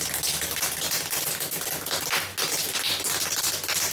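One person clapping bare hands together as fast as possible: a rapid, even run of sharp claps, in a timed speed-clapping attempt.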